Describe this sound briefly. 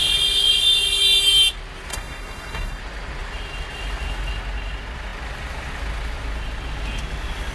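Steady low rumble of a car in slow city traffic, heard from inside the cabin, with other vehicles' horns honking.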